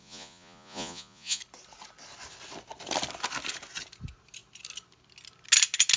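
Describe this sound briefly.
Corrugated cardboard shipping box being cut open and its flaps pulled apart.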